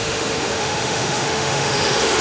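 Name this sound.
bus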